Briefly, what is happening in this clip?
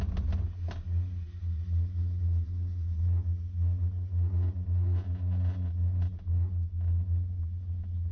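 A hooded high-speed pair chairlift riding up the line, heard from inside the hood, with a steady low rumble throughout.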